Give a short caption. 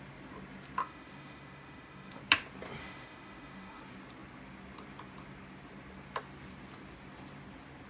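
Sharp metal clicks and clinks of a screwdriver and small parts against the 2001 Suzuki Bandit 1200S's four-carburetor bank during disassembly, about a dozen at irregular intervals, four of them much louder than the rest. A faint low hum runs underneath.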